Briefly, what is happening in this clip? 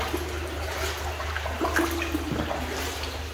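Canal water splashing and trickling as a paddle dips and pulls through it from an inflatable kayak, in irregular strokes, over a steady low hum.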